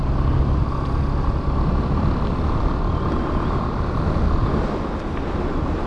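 Yamaha Fazer 250 single-cylinder motorcycle cruising steadily at about 60 km/h, its engine note mixed with wind rushing and buffeting over the camera microphone.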